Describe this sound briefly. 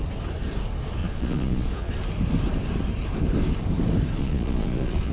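Wind rumbling on the microphone with the steady rolling noise of a bicycle being ridden.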